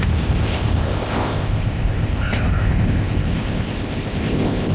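Wind buffeting the microphone over steady surf on the shore, with a faint click about two and a half seconds in.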